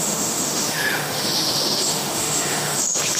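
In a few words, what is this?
chickadee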